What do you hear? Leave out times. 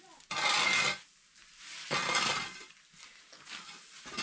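Rhythmic clattering of pots and dishes.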